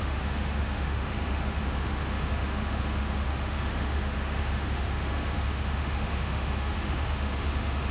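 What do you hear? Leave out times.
Helicopter in cruising flight heard from inside the cabin: a loud, steady drone of rotor and engine with a deep low hum and a thin steady tone above it.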